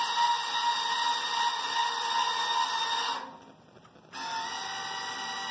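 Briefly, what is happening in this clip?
Electric linear actuators of a homemade garden-tractor bucket loader whining steadily as they raise the bucket.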